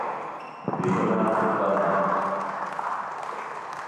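Voices echoing in a large indoor tennis hall, with a tennis ball bouncing on the hard court; a sharp knock about a second in.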